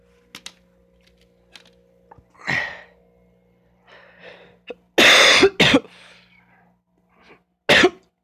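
A person coughing in a fit: one cough about two and a half seconds in, a loud double cough near the middle, then three quick coughs near the end, with a few faint clicks before the first.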